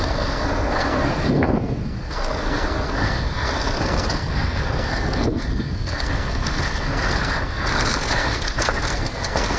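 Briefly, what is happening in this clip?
Downhill mountain bike rolling fast over a dry dirt and gravel trail, heard from a camera on the bike: a continuous rumble and rattle of knobby tyres on loose ground and the bike shaking over bumps.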